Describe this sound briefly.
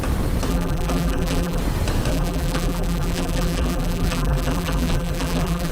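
A pen tip tapping and ticking against a writing screen as words are handwritten.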